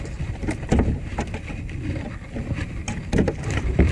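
A speckled trout flopping on a fiberglass boat deck: irregular slaps and taps over a steady low rumble.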